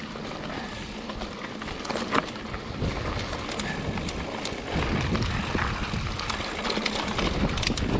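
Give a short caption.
Wind buffeting the microphone as a low, unsteady rumble, with scattered knocks and rattles.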